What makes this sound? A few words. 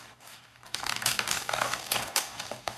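plastic film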